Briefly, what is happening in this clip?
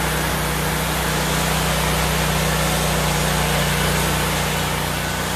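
Engine running steadily.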